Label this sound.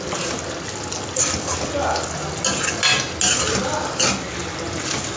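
stirring spoon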